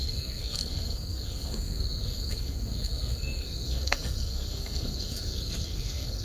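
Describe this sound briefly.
Insects droning steadily in a high pitch, with scattered short chirping calls, a few faint clicks and a low steady background noise.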